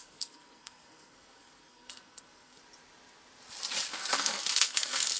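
A few faint clicks of fishing tackle being handled, then, about two-thirds in, a loud crinkling rustle as the angler moves and handles his gear.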